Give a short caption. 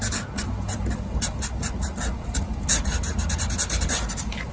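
Felt-tip Sharpie marker scribbling on paper to colour in a small circle, in quick back-and-forth strokes.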